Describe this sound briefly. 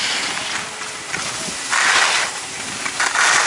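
Skis carving on packed, groomed snow: repeated scraping swishes, one with each turn.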